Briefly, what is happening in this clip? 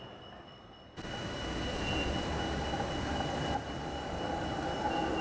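Vintage yellow RET articulated trams running past on the rails: a steady rumble of wheels and car bodies, with a thin, steady wheel squeal over it on the curve.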